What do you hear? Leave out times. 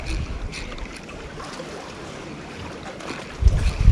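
Wind buffeting the microphone.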